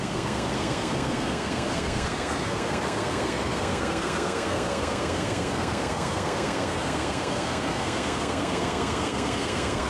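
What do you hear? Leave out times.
Small mountain stream running over rocks, a steady rush of water.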